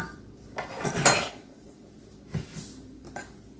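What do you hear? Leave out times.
A metal measuring cup and spoon clattering and scraping against a saucepan in about six separate knocks, as sticky peanut butter is scraped out of the cup into the pot.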